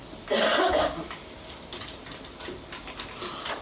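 A person coughs once, about half a second in. After it come a few faint strokes of a dry-erase marker on a whiteboard.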